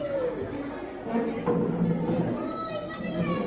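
A young child talking and calling out in a high voice, with other people's chatter in a large room.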